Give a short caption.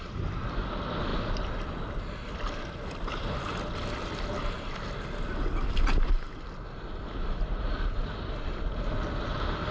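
Wind buffeting an action camera's microphone just above choppy sea water around a stand-up paddleboard, a steady rushing noise with deep rumble.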